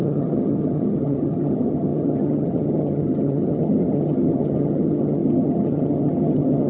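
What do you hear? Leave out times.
Jet airliner cabin noise during takeoff and climb-out.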